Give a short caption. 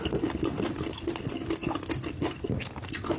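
Close-miked chewing of flying fish roe (tobiko): a dense, irregular stream of small crisp pops and clicks as the eggs burst between the teeth.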